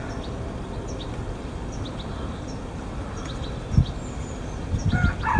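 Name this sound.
rooster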